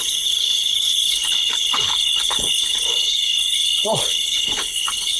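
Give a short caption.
Night insect chorus: crickets trilling steadily, with a higher pulsing trill above.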